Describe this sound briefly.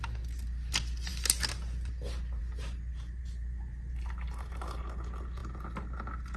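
A paper tea-bag wrapper crinkled and torn open, with a few sharp clicks.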